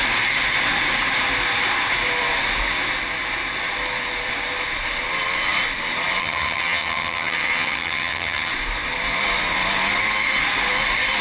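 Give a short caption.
Enduro dirt bike engine running hard on a rough trail, its note rising and falling repeatedly as the rider works the throttle, picked up close by the bike's camera under a steady rushing noise.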